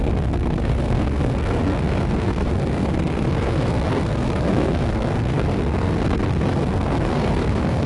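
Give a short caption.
Helicopter in flight: a steady rush of engine and rotor noise mixed with wind on the microphone, heaviest in the low range and unchanging in level.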